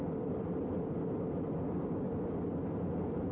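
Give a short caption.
Airliner cabin noise in flight: the steady sound of the jet engines and rushing air heard from a window seat.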